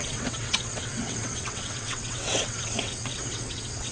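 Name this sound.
chewing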